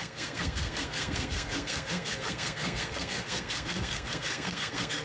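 A hafted stone scraper shaving a freshly split green sapling bow stave down to an even thickness, scraping in quick, even strokes, about six a second.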